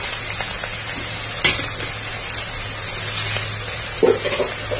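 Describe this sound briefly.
Sliced onion and green chillies sizzling steadily in hot oil as the onion browns.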